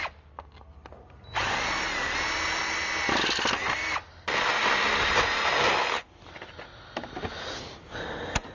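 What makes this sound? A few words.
drill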